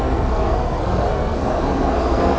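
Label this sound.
cable stripping tool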